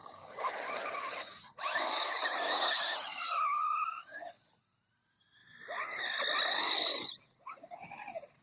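S911 RC monster truck's electric motor whining in four bursts of throttle, the pitch gliding up and down, with the tyres churning through slush and snow.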